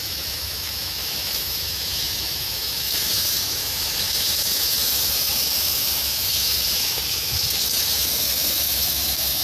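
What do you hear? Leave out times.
Pesticide spray from a tractor-mounted sprayer hissing steadily.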